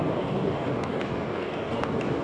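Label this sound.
thunderstorm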